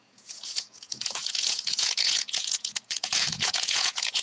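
A trading-card pack wrapper being torn open and crinkled by hand. It starts about half a second in as a dense run of sharp crackles.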